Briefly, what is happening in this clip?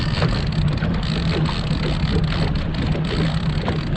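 Boat motor running steadily in gear at trolling speed: a continuous low hum under a wash of water and wind noise.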